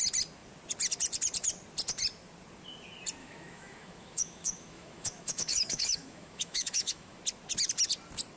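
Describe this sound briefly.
Olive-backed sunbird singing.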